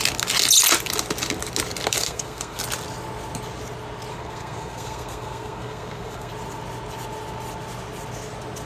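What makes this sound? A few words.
foil wrapper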